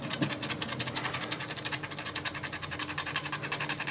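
Tip of a mouse micro switch's metal contact being rubbed back and forth on fine 600–800 grit sandpaper: rapid scratchy strokes, about eight a second, stopping just after the end. The sanding cleans the worn contact that causes the mouse's double clicking.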